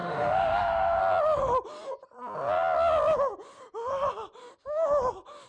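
Drawn-out moaning from a voice: a long held moan of about two seconds, a second long moan, then several shorter moans that rise and fall.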